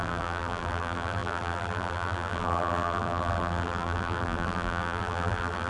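Shallow river water running over a rocky riffle: a steady rushing noise, swelling slightly about two and a half seconds in.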